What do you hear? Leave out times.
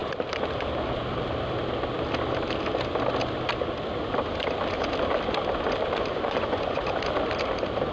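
Steady heavy rain during a thunderstorm, with many separate drops ticking against window glass.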